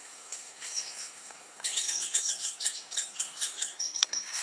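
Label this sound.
animal calls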